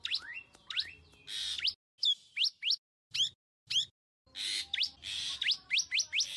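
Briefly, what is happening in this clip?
Common tailorbird singing.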